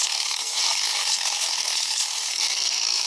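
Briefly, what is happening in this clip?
Small electric motor and gearbox of a DIY toy tractor whirring steadily as it drives, with a few brief dips along the way.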